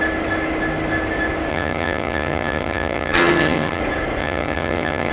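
Class 66 diesel locomotive's two-stroke V12 engine idling steadily, and its cab door slammed shut once a little over three seconds in.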